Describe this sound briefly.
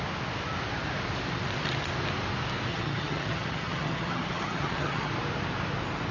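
Steady outdoor background noise.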